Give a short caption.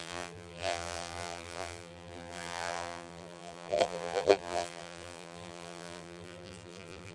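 Handling noise of camp coffee gear.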